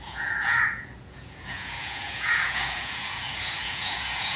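Crows cawing several times in the background, each caw short and harsh, with a steady hiss rising about two seconds in.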